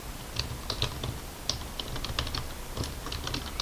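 Computer keyboard typing: a rapid, irregular run of light key clicks as a word is typed out.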